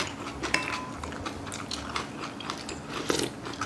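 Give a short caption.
Close-up eating sounds: chewing and crunching of bibimbap made with raw young radish greens, and wooden spoons tapping and scraping on plates.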